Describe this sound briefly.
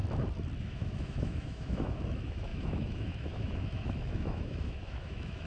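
Wind rumbling over the microphone of a camera on a moving bicycle, a steady low roar.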